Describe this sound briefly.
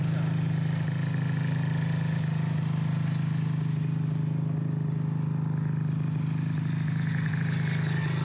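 Ski-Doo Rev snowmobile's two-stroke twin engine idling steadily, holding an even pitch with no revving.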